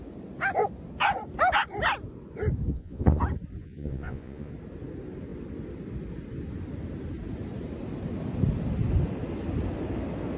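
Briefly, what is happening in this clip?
Several dogs barking and yipping in play.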